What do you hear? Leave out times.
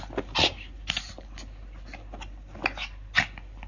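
Small long-haired dog rubbing its face and body into a terry towel on carpet, a run of short, irregular scuffs and rustles: the dog is drying itself after a bath.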